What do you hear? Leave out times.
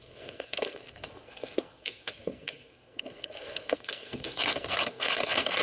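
Airsoft electric guns firing in short bursts, each a rapid mechanical clatter of shots.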